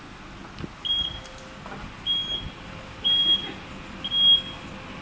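Aftermarket power tailgate on a 2017 Mazda CX-5 sounding its warning beeper, short high beeps about once a second, after the button is pressed to open it. A faint click comes about half a second in.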